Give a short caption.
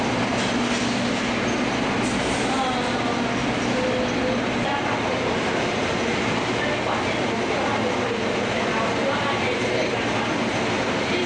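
Food-factory production line running: conveyor belts and machinery give a steady rumble and clatter over a constant low hum.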